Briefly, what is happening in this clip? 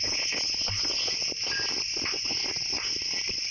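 Spatula stirring and scraping grated pumpkin cooking in ghee and sugar in a nonstick pan, making many short scrapes and taps. A steady high-pitched background tone runs underneath.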